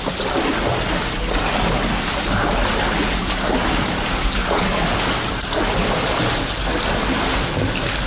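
Steady loud rush of fast-flowing floodwater in a river cave, with scattered splashes from people moving in the water.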